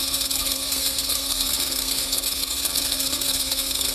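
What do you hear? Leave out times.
A small cheap battery-powered electric motor runs steadily at an even pitch, reeling in fishing line under a constant pull that slowly stretches a spring.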